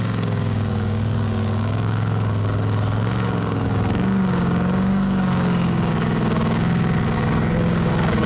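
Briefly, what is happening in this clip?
Lifted Toyota pickup mud truck's engine running hard at high revs, its pitch wavering up and down as the big tires churn through deep mud. The sound is loud and continuous.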